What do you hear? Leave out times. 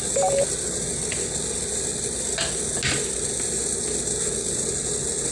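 Hot broth hissing in an electric rice cooker's pot, with a few sharp clicks and knocks against the pot.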